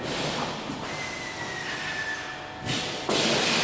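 Pneumatic rivet gun hammering rivets into the aluminium skin of a Lancaster wing leading edge, a rapid loud rattle that starts about three seconds in after a single short knock. Before it, steady workshop noise with a thin high whine.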